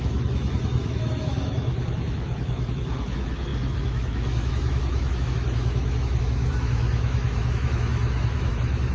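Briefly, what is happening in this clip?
Steady low rumble of vehicles echoing in a concrete underpass.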